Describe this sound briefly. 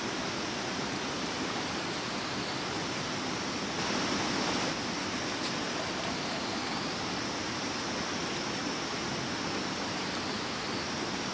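Steady rush of running water from a small spring, with water poured from a plastic jerrycan into a metal water pot.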